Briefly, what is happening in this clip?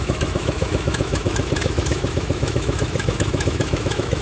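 Vintage stationary engines running steadily with an even firing beat.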